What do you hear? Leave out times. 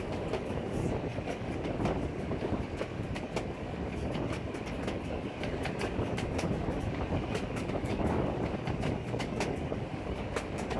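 Heritage railway passenger carriage running along the line, its wheels clattering steadily over the rail joints with the rush of the moving train, heard from an open carriage window.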